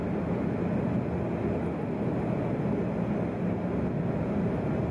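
Steady rushing noise with no breaks or changes, mostly low and middle in pitch.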